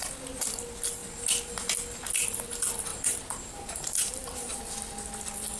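Close-up eating sounds of a man biting into and chewing malpua, a syrup-soaked fried pancake: wet smacks and clicks at irregular intervals.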